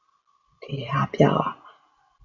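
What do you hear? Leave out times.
Mostly quiet room tone.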